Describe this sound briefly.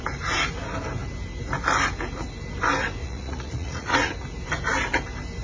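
Kitchen knife cutting bacon into small squares on a plastic cutting board.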